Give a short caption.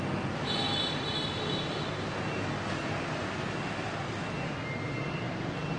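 Steady road traffic noise, with a few short high-pitched tones sounding over it.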